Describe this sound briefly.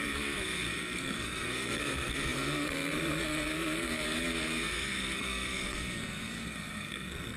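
Motocross bike engine revving up and falling back again and again through the gears under race load, heard from a helmet-mounted camera with heavy wind hiss and a few knocks from bumps in the track.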